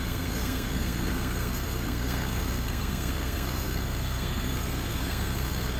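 Creality Falcon 2 22 W diode laser engraver running as it engraves plywood: a steady whirring of its fan and air assist, with the head's motors stepping it along the lettering. A brief low thud near the end.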